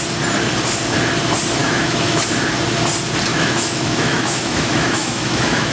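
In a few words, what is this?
machine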